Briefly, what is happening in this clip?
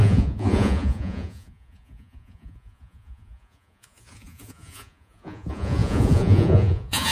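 Heavy apple burl blank sliding and scraping across a wooden workbench.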